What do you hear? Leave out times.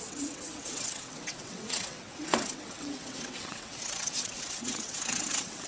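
Maine Coon cat purring steadily while being scratched around the head, with scratchy rustling of fur and hand close to the microphone.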